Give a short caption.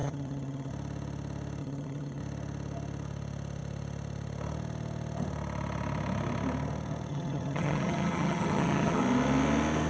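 Holder two-cylinder two-stroke diesel tractor engine running.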